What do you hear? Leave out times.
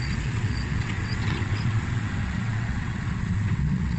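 Komatsu crawler excavator's diesel engine running steadily while it digs and loads soil.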